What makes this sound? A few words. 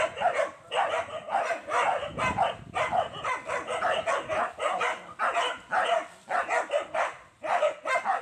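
dog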